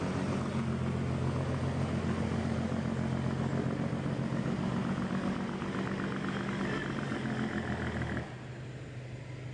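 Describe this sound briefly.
Heavy diesel truck engine running steadily.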